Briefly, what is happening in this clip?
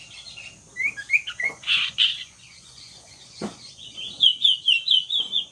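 Caged iora (cipoh) singing vigorously.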